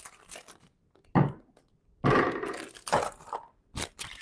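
Clear plastic bag of small red plastic miniatures being snipped and pulled open: crinkling plastic, with a few louder rustles and the little figures clicking against each other.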